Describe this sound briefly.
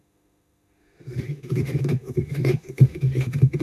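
A person breathing heavily with a growly, rasping voice.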